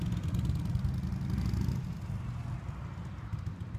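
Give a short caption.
Harley-Davidson FLHTK's V-twin running through North American-spec mufflers.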